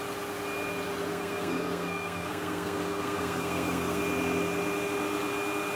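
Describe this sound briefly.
SEBO Automatic upright vacuum cleaner running continuously with a steady high whine, pushed back and forth over a carpet mat.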